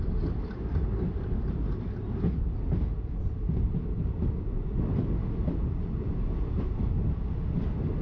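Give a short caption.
Diesel-hauled passenger train running along the line, wheels clattering over the rail joints with a steady rumble.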